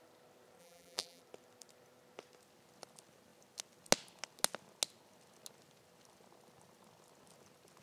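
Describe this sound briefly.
Wood campfire crackling and popping with sharp, irregular snaps.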